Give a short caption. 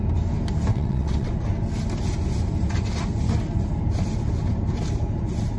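Steady low rumble inside a vehicle's cabin: engine and running noise heard from within the SUV.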